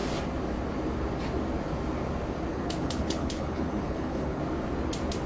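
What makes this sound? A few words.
grill igniter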